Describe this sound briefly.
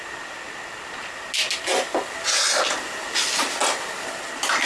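A few light clicks and short swishes of an acrylic quilting ruler and a fabric block being moved and repositioned on a cutting mat, spaced out between quiet gaps.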